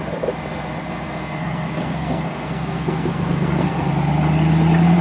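Engine of a lifted 4x4 rock crawler working under load as it climbs a steep rock ledge. The engine note grows louder from about two and a half seconds in, peaks near the end, then eases off.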